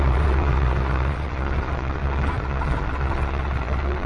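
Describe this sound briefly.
Diesel tractor engine running steadily at low revs as the tractor moves slowly through floodwater.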